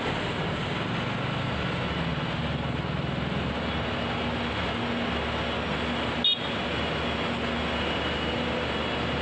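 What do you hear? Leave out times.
Road traffic: heavily loaded diesel trucks, a UD Quester among them, and buses driving past with motorcycles, their engines running steadily.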